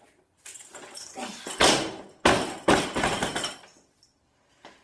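Barbell loaded with rubber bumper plates dropped after a snatch, hitting the plywood lifting platform with a heavy thud about two seconds in and bouncing twice more, then clattering briefly as it settles.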